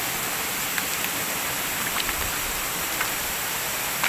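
Steady hiss of forest ambience, with a few faint, scattered snaps of footsteps on leaf litter and twigs.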